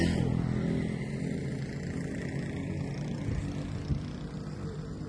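Motor vehicle engine running, loudest in the first second and then slowly fading.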